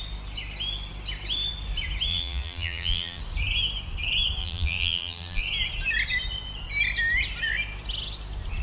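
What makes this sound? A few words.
birds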